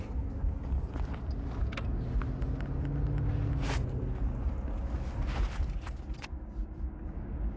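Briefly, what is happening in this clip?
Car heard from inside the cabin while driving: a steady low road and engine rumble, with the engine note rising a few times. Scattered light clicks and rattles come through over the top.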